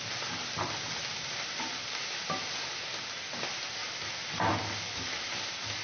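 Shredded cabbage sizzling as it fries on high flame, while a spatula stirs it with scraping knocks against the pan about once a second. The loudest knock comes about two-thirds of the way through.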